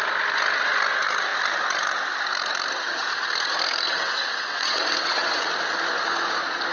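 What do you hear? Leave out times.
Ursus C-360 farm tractor's four-cylinder diesel engine running steadily as the tractor drives close by.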